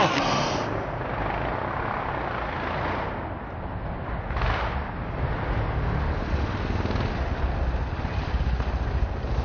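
Motocross bike engines running out on the track, the sound rising and falling, with a brief louder pass about four and a half seconds in.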